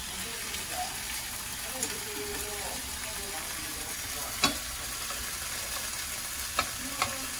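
Seasoned deodeok root strips sizzling steadily in a frying pan as they are turned over, with three sharp clicks in the second half.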